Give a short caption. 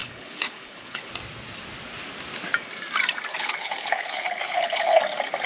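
Clicks and rattles of a Jetboil stove cup being fitted together and set on its fuel canister.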